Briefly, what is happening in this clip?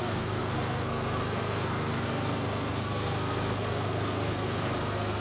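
Chopper-shredder machine running steadily, a constant low hum with a few steady higher tones over it.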